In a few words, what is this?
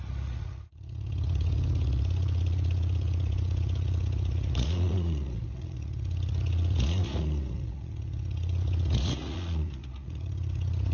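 car exhaust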